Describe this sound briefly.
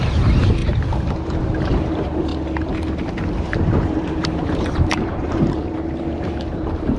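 Wind buffeting the microphone on a small fishing boat, with water noise around the hull.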